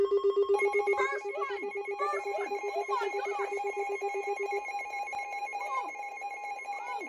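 Several NOAA weather alert radios, Midland S.A.M.E. all-hazards units among them, sounding their warning alarms together for a tornado warning. Overlapping rapid beeping tones at several pitches; the lowest beep stops about four and a half seconds in, and short gliding chirps sound over the top.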